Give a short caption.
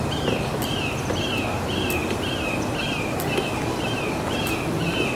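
A bird calling over steady outdoor background noise.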